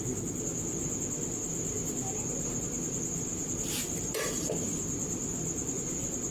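Steady high chirring of crickets in the background, with a serving spoon knocking twice against the metal pot about halfway through as the cooked biryani rice is scooped and turned.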